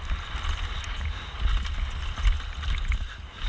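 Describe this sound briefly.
Mountain bike descending a rough race trail, heard from an action camera riding with it: wind buffeting the microphone, with the bike rattling and knocking over the ground and sharp knocks from impacts.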